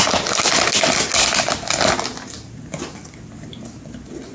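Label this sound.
foil wrapper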